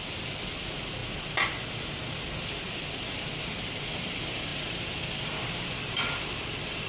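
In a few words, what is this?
workshop ambience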